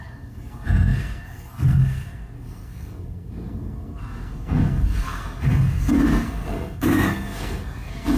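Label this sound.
breathing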